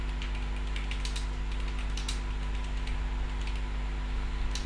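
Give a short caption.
Computer keyboard being typed on in short, irregular runs of key clicks, over a steady low hum.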